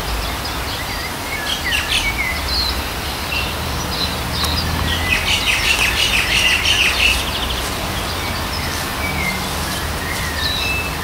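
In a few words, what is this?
bird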